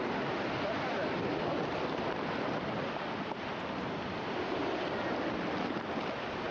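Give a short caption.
Heavy storm-surge waves breaking and churning onto the shore: a continuous, loud noise of surf and rushing water.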